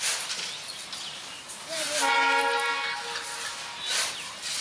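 Diesel locomotive horn sounding one steady blast of a little over a second, about two seconds in. Short bursts of hiss come and go around it.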